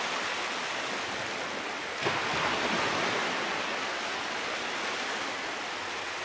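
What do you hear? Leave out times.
Steady rushing of water.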